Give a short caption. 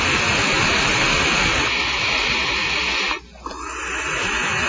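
Barn owl nestlings hissing.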